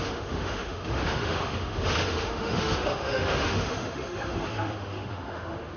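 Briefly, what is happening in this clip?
Cabin noise inside a moving EMT Madrid city bus.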